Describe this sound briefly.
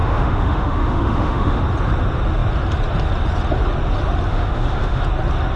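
Steady rushing noise of a bicycle ride: wind rumbling on the microphone over the hum of tyres rolling on the road.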